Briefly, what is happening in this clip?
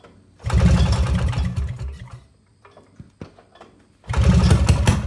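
Two-stroke snowmobile engine being started.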